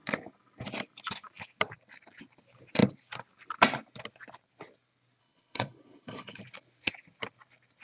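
Trading cards being flipped through by hand: faint, irregular clicks and rustles of card edges sliding against each other.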